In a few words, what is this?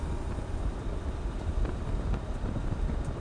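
race car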